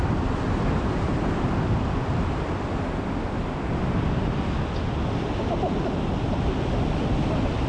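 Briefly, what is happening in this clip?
Ocean surf washing onto a beach in a steady rush, with wind buffeting the microphone.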